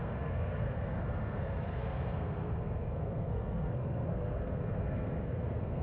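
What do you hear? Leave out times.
F-35B jet running in short-takeoff/vertical-landing mode, its lift-fan door open, flying a slow low approach with gear down.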